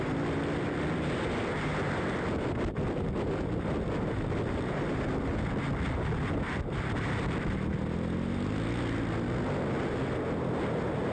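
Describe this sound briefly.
Yamaha YZ450F's single-cylinder four-stroke engine revving hard under acceleration, its pitch climbing repeatedly through the gears.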